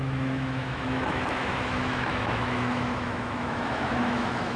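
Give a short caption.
Road traffic at an intersection.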